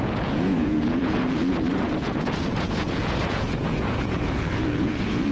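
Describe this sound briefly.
Kawasaki motocross bike's engine revving up and down through the gears as it is ridden around a dirt track, heard up close from the bike itself.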